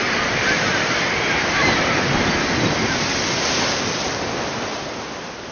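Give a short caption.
Sea surf: a steady rushing wash of small waves breaking along a beach.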